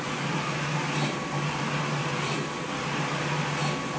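Brother GTX direct-to-garment printer running mid-print: a steady low hum, with a faint swish swelling about every second and a bit.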